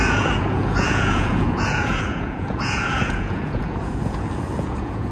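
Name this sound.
crow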